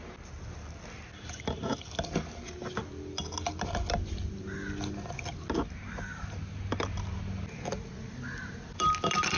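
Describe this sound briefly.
Ice cubes and ingredients clinking and knocking against a drinking glass.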